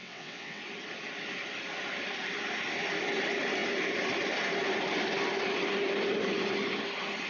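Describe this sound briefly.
Miniature railway passenger train with a small diesel-outline locomotive running past on ground-level track.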